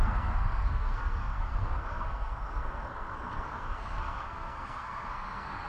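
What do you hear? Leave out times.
Outdoor ambience of a field at dusk.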